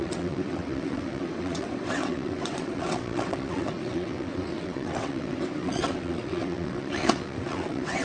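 Axial SCX24 1/24-scale RC crawler's small electric motor and gears whining steadily while it crawls over rocks, with its tires and plastic body scraping and clicking against the stone. A sharp knock about seven seconds in is the loudest sound.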